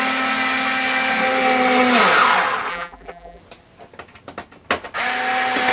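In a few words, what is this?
electric screwdriver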